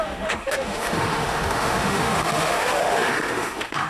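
Skateboard wheels rolling on a concrete skatepark, the rolling noise growing louder toward the end, with a few sharp clacks of the board.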